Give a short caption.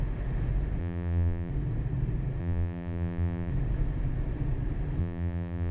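Steady road noise inside a moving car's cabin: engine and tyre rumble heavy in the low end.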